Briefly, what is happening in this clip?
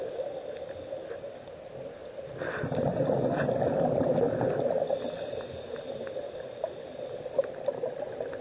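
Scuba diver's exhaled bubbles gurgling out of the regulator underwater.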